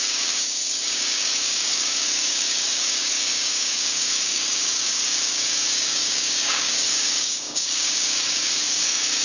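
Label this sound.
hiss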